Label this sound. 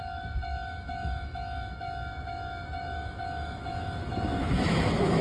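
train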